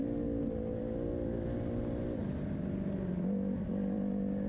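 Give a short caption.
Off-road vehicle engine running under way on a sandy dirt trail.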